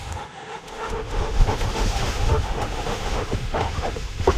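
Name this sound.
dog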